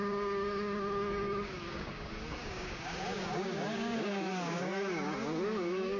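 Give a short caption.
Small single-cylinder two-stroke engine of a Jawa 50 moped, run hard at high revs.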